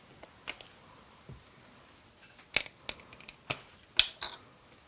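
A few scattered light clicks and taps as a salt grinder is handled over a metal mixing bowl, about one every half second to a second, with no steady grinding rhythm.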